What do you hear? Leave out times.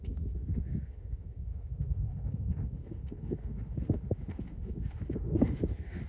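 Footsteps crunching irregularly on a dirt and gravel trail, with a low rumble of wind on the microphone and faint voices of people nearby.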